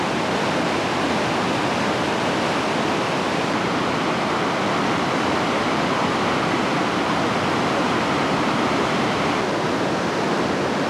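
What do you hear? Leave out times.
Bow River whitewater rushing over rapids: a steady, dense rush of water.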